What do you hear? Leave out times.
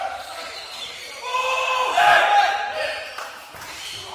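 Volleyball being played in a large hall: sharp ball strikes from serves, passes and spikes ring through the hall, mixed with players' shouted calls.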